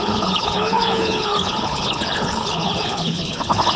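Small birds chirping and singing in a steady chorus of short high calls. A few gliding animal calls come in the middle, and a rapid pulsing call starts near the end and is the loudest sound.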